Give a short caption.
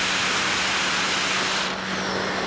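SkyHunter RC plane's electric pusher motor and propeller running at a steady pitch, with wind rushing past the onboard camera.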